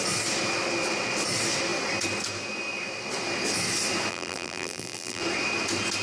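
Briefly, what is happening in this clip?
Roll-to-roll hole punching and cutting machine running.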